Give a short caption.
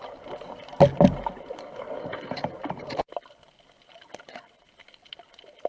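Underwater sound picked up by a diving camera.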